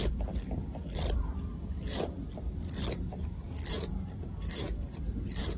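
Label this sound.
threading thread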